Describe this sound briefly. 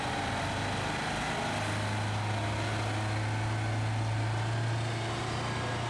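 Diesel engine of an FTF 8x8 military heavy tractor unit running as it drives past hauling a loaded low-loader.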